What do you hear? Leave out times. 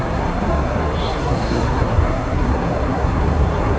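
Vintage New York City subway train rolling slowly through a rail yard, heard from a distance: a steady low rumble.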